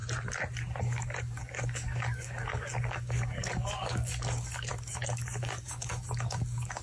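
Cocker spaniel mother licking and mouthing her newborn puppy to clean it: a faint run of many small, irregular clicks and smacks.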